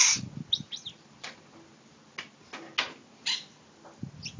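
Pet budgerigar chattering quietly: a short harsh rasp just after the start, a couple of quick high chirps just under a second in, and scattered sharp clicks.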